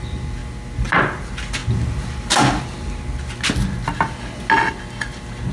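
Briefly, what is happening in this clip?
Glue-coated wooden boards handled and set onto one another on a workbench for a glue-up: a few sharp knocks and clacks of wood on wood.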